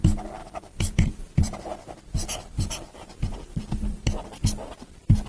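Stylus handwriting words on a tablet: faint, irregular taps and scratches, a few per second.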